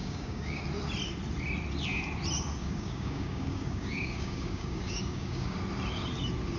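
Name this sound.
birds, train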